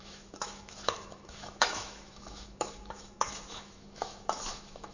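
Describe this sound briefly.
A metal spoon stirring sliced apples in a stainless steel mixing bowl.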